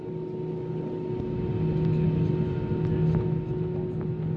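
Inside the cabin of an Airbus A320-214, its CFM56 engines running at low power on the ground: a steady low hum that swells now and then, with a thin steady whine over it.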